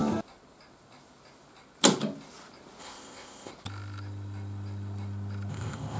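A single sharp click, then a couple of seconds later a steady low hum starts suddenly and holds: a Philips Capella 663 valve radio being switched on, its speaker humming with mains ripple while the valves warm up.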